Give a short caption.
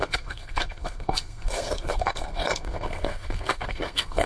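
Close-miked mouth sounds of someone chewing spicy fried noodles and chicken feet: a steady stream of small wet clicks and crunches.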